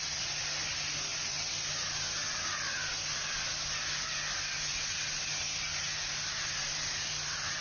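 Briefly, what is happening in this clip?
Steady hiss of water spraying from a dandelion hemisphere fountain nozzle and splashing into its pool, with a low steady hum underneath. Faint, indistinct voices come and go over it.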